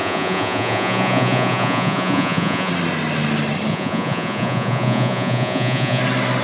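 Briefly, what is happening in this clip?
Watercraft engines running steadily over water and wind noise.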